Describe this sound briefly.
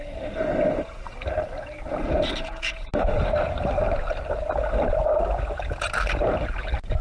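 Muffled underwater sound in a swimming pool: water sloshing and bubbling over a steady hum, with swelling surges and a few sharp clicks as a dog dives and paddles.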